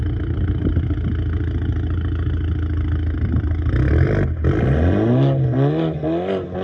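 Straight-piped, Stage 2 tuned BMW 320 M Sport with downpipes idling steadily, then blipped several times in quick succession about three and a half seconds in, the engine note rising and falling with each rev before settling back toward idle.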